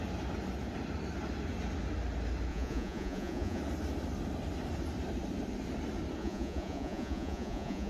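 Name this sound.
freight train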